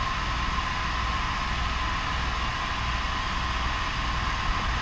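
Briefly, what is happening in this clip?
Helicopter cabin noise in steady flight: the engine and main rotor drone on evenly, with a low, rapid rotor beat underneath and a steady whine on top.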